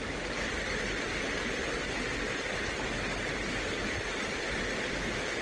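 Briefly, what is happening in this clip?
Shallow river flowing over stones.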